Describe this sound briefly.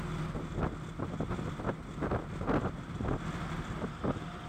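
Road noise heard from inside a moving vehicle: a constant engine and tyre rumble with frequent knocks and rattles.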